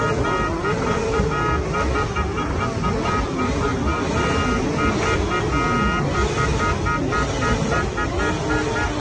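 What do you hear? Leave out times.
Vehicle horns honking over motorcycle engines revving up and down.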